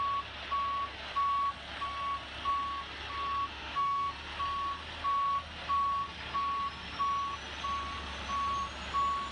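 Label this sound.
backup alarm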